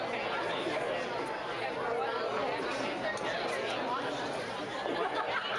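Many guests chattering at once, overlapping voices with no one voice standing out.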